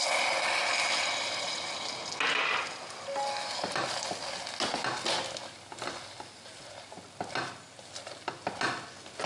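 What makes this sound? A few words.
stirring pan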